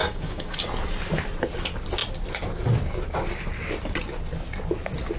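Close-up eating sounds: chewing and lip smacks with scattered small clicks as fingers work rice and curry on a steel plate, the sharpest click about a quarter second in.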